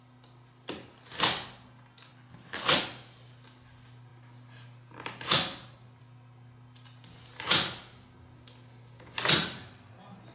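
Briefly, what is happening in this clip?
Craft knife slicing through leather glued across the backs of pipe organ keys, parting the leather between one key and the next.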